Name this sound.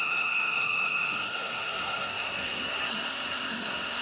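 hand mixer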